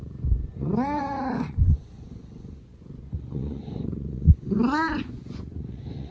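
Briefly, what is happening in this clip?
Domestic cat purring steadily as it is stroked.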